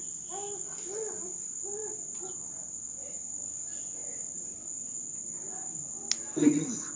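A man's voice over a video call, soft at first and then a short louder burst about six and a half seconds in. A steady high-pitched chirring runs underneath throughout.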